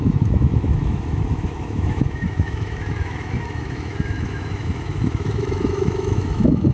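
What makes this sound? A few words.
motorcycle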